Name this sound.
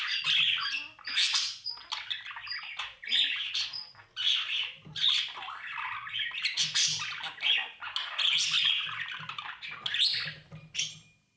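budgie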